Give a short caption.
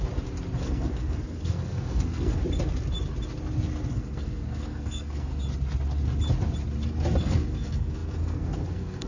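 Off-road 4x4's engine running under load, heard from inside the cab, with a steady low rumble and the engine note rising and falling as it climbs over rough snowy ground.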